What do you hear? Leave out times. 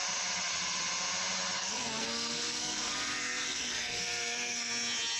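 Vintage snowmobile's two-stroke engine running at idle.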